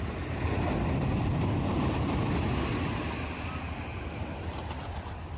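Sea waves breaking and washing up a shingle beach: a steady rushing surge that swells about half a second in and slowly eases off.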